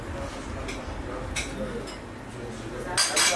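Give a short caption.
Metal ladle and ceramic dishes clinking in sharp, scattered knocks.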